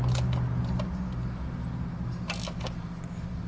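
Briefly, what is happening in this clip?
Hand ratchet and sockets clicking and clinking at irregular moments as valve cover bolts are run down and tightened, over a steady low hum.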